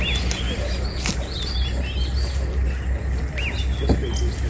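Birds chirping, short arched calls repeated every second or so, over a steady low rumble.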